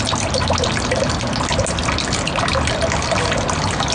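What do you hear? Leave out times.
A small stream trickling and dripping.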